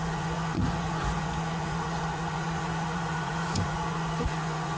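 A steady low hum with a few brief soft knocks and clicks from small parts and tools being handled on a workbench; the strongest knock comes about a second in.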